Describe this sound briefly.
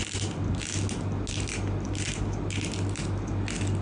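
Himalayan rock salt being ground in a hand-twisted glass-jar salt grinder.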